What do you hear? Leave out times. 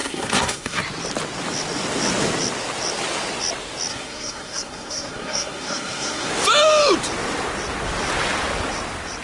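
Surf washing on a sandy beach, the waves swelling and ebbing.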